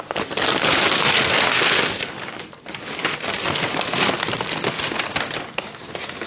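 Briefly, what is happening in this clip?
Newspaper being read and its pages turned: a continuous run of crisp paper rustling and crinkling that swells with each page turn and eases between them.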